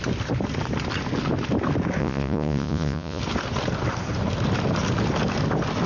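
Mountain bike riding down a rocky trail: tyres crunching over gravel and stones, with dense irregular rattles and knocks from the bike, and wind buffeting the microphone.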